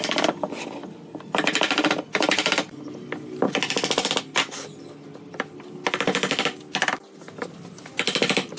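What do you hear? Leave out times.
A power tool running in repeated bursts.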